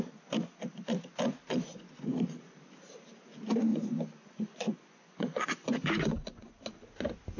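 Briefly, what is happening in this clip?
Screwdriver driving a screw into a 3D-printed plastic fan duct on a printer hotend, with irregular small clicks and scraping as the printed parts are handled and fitted.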